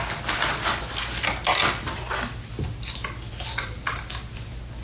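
Light, irregular clicks and scrapes of wooden chopsticks picking food from plastic trays and a paperboard takeout box, the sharpest tap about one and a half seconds in.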